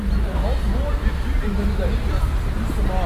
osnabrück, schlosspark, schüler und glocken
project: social ambiences/ listen to the people - in & outdoor nearfield recordings